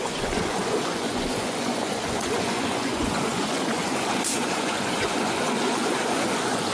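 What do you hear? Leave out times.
Water of a small stream flowing steadily, growing slowly louder, with a few sharp clicks.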